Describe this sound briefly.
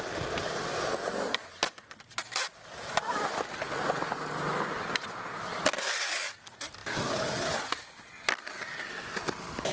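Skateboard wheels rolling on a concrete skatepark surface, with sharp clacks now and then as the board is popped into tricks and lands.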